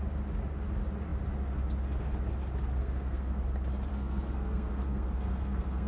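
Engine and road noise heard from inside the cabin of a moving 1959 Edsel Corsair convertible with a 361 V8: a steady low rumble with no change in pitch.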